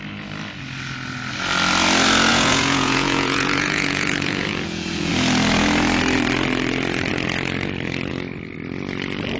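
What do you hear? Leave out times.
Three racing motorcycles passing at speed one after another: each engine grows louder, peaks as it goes by and falls away.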